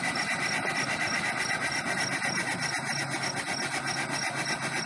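A mid-1940s ex-navy steam engine running steadily, giving an even, hissing chuff at about four beats a second.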